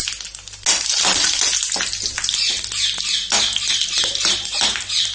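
Whole spices (cumin seeds, bay leaf, green cardamom and dried red chillies) sizzling in hot ghee in a metal kadai as a slotted metal spoon stirs them. The sizzle starts suddenly about half a second in and goes on as a steady hiss with small crackles.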